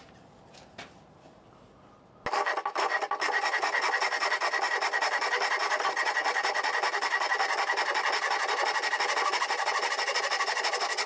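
Hand saw, a Japanese pull saw, cutting the end grain of a Douglas fir board with continuous rapid rasping strokes, starting abruptly about two and a half seconds in after a few light knocks of wood on wood.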